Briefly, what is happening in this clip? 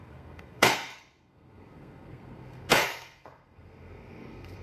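CO2-powered Glock 17 replica air pistol firing steel BBs.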